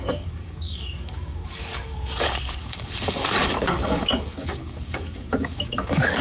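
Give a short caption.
Hands working an old riding-mower deck belt free of its pulleys: scattered clicks, knocks and rustling.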